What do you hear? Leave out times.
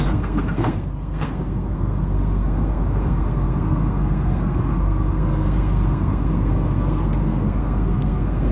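Alstom NS-16 metro train pulling away and accelerating, heard from the driver's cab: a steady running rumble that grows slowly louder.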